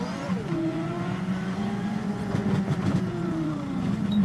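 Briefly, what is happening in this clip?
Yutong ZK6831HGA city bus engine running at road speed, heard from the driver's cab. Its note drifts gently.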